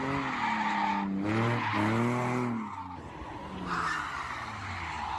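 BMW sedan engines revving hard while the rear tyres squeal and skid through a drift and a smoky burnout, the engine note rising and falling with the throttle over the steady tyre squeal.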